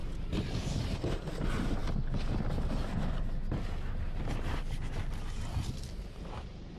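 Cardboard boxes being pushed and shuffled onto a car's back seat: rubbing and scuffing noise with a string of knocks, loudest in the middle and easing off near the end.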